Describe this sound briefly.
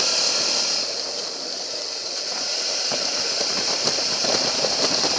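Suzuki V-Strom motorcycle running steadily while being ridden, its engine hum mixed with steady rushing noise.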